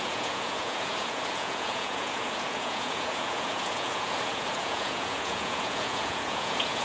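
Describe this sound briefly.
Steady rain falling during a thunderstorm.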